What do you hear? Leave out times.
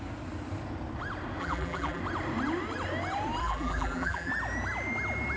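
Scania fire truck's diesel engine running as the appliance pulls out.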